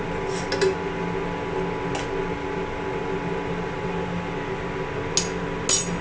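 Steel spoon clinking against a steel saucepan of simmering chai, a few light clinks, then two sharper clinks near the end as the spoon is set down on the countertop, the second the loudest. A steady electrical hum from the induction cooktop runs underneath.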